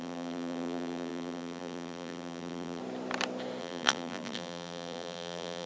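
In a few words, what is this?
motor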